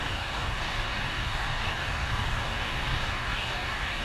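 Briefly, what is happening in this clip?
Cabin noise of a VW Beetle 1303 cruising: the rear air-cooled flat-four engine's steady low rumble under an even road-and-wind hiss.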